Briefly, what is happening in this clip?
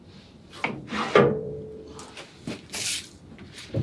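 Bandsaw cutting dense yellow cedar to rough out a scarf joint. A few knocks and clicks from a clamp and wood block being set come first.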